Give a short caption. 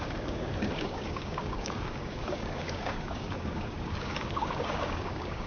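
Small waves washing against the shoreline rocks, a steady wash of water.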